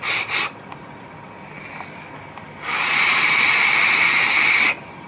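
An Aspire Cleito tank with an RTA coil deck, running at 45 watts on a 0.4-ohm coil, taking a test draw. From about three seconds in there is a steady hiss of drawn air and coil sizzle lasting about two seconds, a sign that it is firing properly. A few short soft sounds come right at the start.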